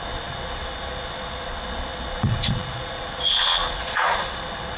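Sound decoder of a Piko H0 ČD Cargo class 240 model locomotive playing its pantograph sound through the model's speaker: a couple of clicks, then two hisses of air about half a second apart. A steady hum runs underneath.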